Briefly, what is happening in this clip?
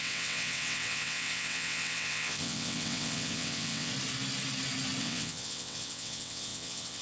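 Small electric motors and gear drives of a tabletop factory model whirring as its conveyors and robot arm run.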